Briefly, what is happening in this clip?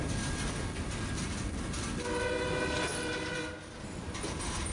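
Freight train cars rolling past with a steady rumble and wheel clatter.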